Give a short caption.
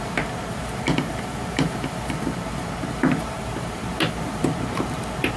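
Scattered clicks, clinks and knocks of a screwdriver and small screws as the metal bottom plate of a guitar effects pedal is unscrewed and lifted off.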